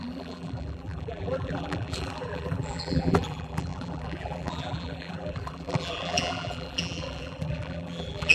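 Basketballs bouncing on a hardwood gym court, with scattered knocks, short high squeaks and background voices.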